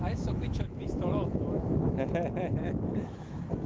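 Wind buffeting the microphone and tyre rumble from a mountain bike rolling along a gravelly road, with brief snatches of voices through it.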